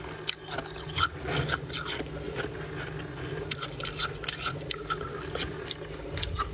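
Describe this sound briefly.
Thick, fluffy freezer frost being crunched and scraped: a dense, irregular run of squeaky crunches and crackles, over a steady low hum.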